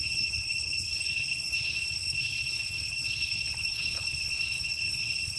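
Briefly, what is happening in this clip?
Steady, high-pitched drone of insects in the forest: one constant tone with higher overtones, unbroken throughout.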